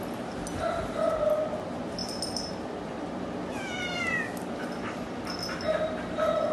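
A domestic cat meowing in short low calls, a pair about a second in and another pair about six seconds in, with a brief falling squeak near the middle.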